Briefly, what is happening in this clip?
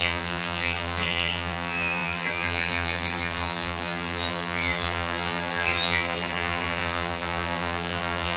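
Several songbirds chirping and trilling on and off over a faint, steady hiss.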